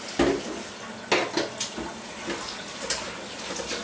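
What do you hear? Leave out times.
Kitchen tap running into a steel sink while grated marrow is rinsed by hand in a metal bowl under the stream. Several sharp clinks and knocks of the bowl against the sink come through the water noise.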